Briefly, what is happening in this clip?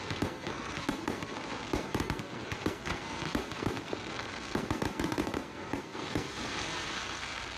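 Fireworks display.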